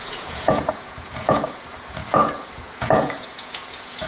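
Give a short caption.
A wide kitchen knife slices an onion into rings, each stroke knocking on a plastic cutting board.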